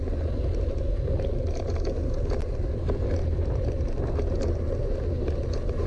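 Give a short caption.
Hardtail mountain bike rolling over a dry gravel and sand trail, heard through a handlebar-mounted camera: a loud, steady rumble of the tyres and frame, with many small clicks and rattles as the bike bounces over stones.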